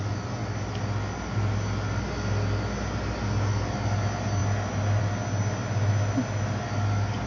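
Refrigeration units of glass-door freezer cases running with a steady, noisy low hum, with a few faint steady higher tones over it.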